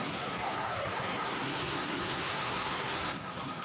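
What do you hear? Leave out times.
Rain falling steadily on wet pavement, with faint voices under it.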